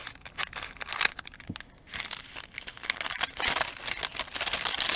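Small kraft paper bag crinkling and rustling as it is pulled open and handled, the crackle growing busier and louder after about two seconds.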